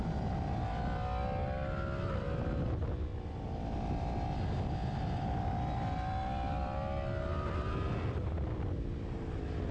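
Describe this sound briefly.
Yamaha MT-10 SP's 998 cc crossplane inline-four engine at racing speed, its pitch climbing and breaking again and again as it pulls up through the gears.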